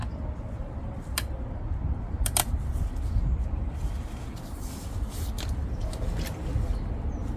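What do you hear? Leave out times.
A drain plunger on rods being pushed and pulled in a manhole chamber full of standing sewage water, sloshing and splashing the water, with scattered clicks and knocks. The drain downstream is blocked, so the chamber has filled up.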